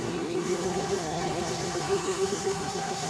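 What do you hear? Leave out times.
Biesse Rover K CNC router machining wood: the spindle gives a steady high whine over an even rushing noise.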